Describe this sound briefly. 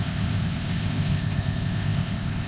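A 1968 Chevrolet Camaro's 327 V8 idling steadily, a healthy-sounding idle.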